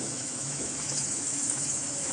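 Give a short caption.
Hot oil sizzling steadily as flattened mung-dal pakoras deep-fry in a pan, with a few light clicks of the fork against the pan.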